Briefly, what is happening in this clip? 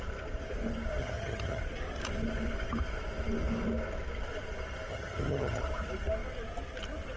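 Muffled underwater sound of a swimming pool picked up by a submerged camera during underwater rugby.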